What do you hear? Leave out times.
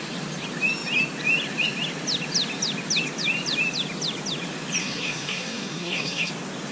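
Wild birds chirping and trilling almost without pause.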